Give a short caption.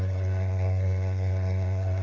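Steady low machine hum from the CNC router, with no cutting noise.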